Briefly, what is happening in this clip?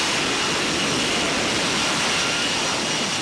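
Lockheed Martin F-35B's F135 jet engine and lift fan in hover: a steady jet roar with a high whine on top.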